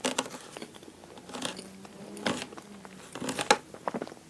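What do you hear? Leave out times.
Close-miked eating of strawberry shortcake: wet chewing and lip smacks on soft sponge and whipped cream, with irregular sharp clicks and scrapes as a metal fork cuts into the cake against a plastic tray.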